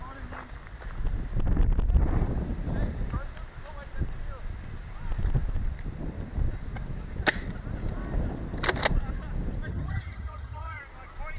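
Wind and movement rumbling on a moving body-worn camera's microphone, with distant shouting voices and a few sharp clicks a little past the middle.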